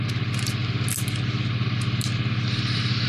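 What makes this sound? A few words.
plastic bag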